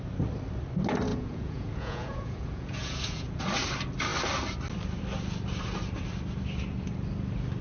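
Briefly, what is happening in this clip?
Aluminium foil crinkling and rustling as it is folded up around a salmon fillet into a parcel.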